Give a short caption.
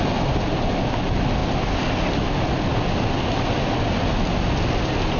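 Hurricane-force wind and driving rain blowing steadily, with heavy gusting wind buffeting the microphone.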